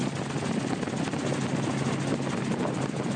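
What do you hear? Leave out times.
Helicopter in flight: steady, loud rotor and engine noise with an even low drone, unchanging throughout.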